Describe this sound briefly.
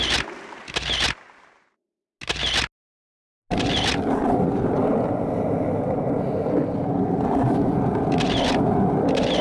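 Skateboard sounds.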